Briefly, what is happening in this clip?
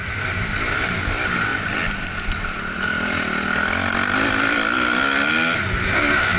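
Motocross bike engine revving hard under racing throttle, its pitch climbing and dropping again and again as the rider shifts gears and rolls off and back on the throttle.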